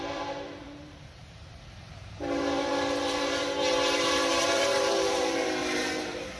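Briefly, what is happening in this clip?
CSX diesel freight locomotive sounding its multi-chime air horn.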